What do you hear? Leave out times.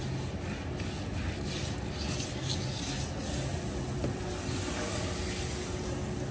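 Food sizzling on a hot teppanyaki griddle, with scattered clicks and scrapes of a metal fork against the plate, over a steady hum.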